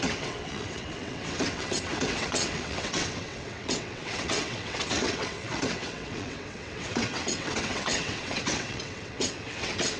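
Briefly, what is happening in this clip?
Passenger coaches of an arriving express train rolling past, their wheels clicking and clattering over rail joints in a continuous, uneven run of clicks.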